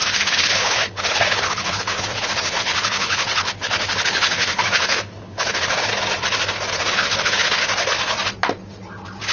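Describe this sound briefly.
Stiff plastic hand brushes scrubbing a wet, soapy rug: fast, dense scratching with a few brief pauses.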